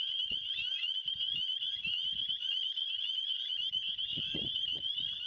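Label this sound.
frog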